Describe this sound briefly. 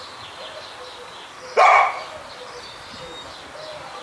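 A dog barking in single short, sharp barks.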